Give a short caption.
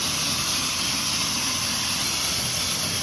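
Sandblaster nozzle blasting abrasive onto a sheet-metal housing to strip old paint.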